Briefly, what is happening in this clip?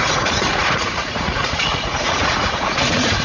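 Running noise of an express passenger train heard from an open coach door: the steady rumble and clatter of steel wheels on the track, with wind.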